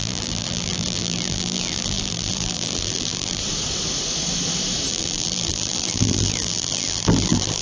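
Outdoor ambience: a steady high insect chorus with a few short falling bird chirps. Near the end there is a rustle and one sharp knock as a boxed toy truck is handled and picked up.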